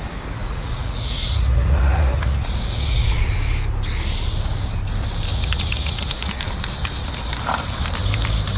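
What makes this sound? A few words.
spray can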